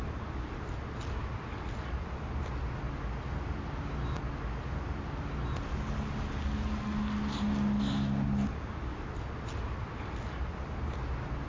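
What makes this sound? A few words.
traffic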